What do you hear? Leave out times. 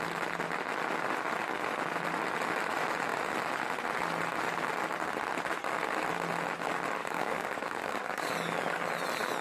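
Strings of red paper firecrackers going off in a dense, continuous crackle of rapid bangs.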